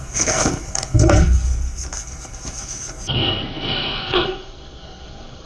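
Cardboard shipping box handled and turned over in the hands: rubbing and scraping of cardboard, with a few knocks in the first two seconds, the loudest about a second in, and a sharp click a little past four seconds in.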